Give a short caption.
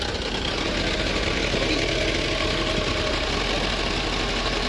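Mahindra utility vehicle's diesel engine idling steadily close by.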